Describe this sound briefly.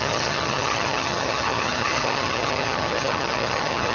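Wood lathe turning a long wooden baluster while a hand-held turning tool cuts it, making a steady scraping hiss as shavings come off. The lathe's motor runs underneath.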